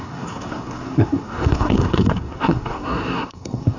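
Knife cutting into an English cucumber by hand: a few crisp snaps and clicks, the loudest about two seconds in.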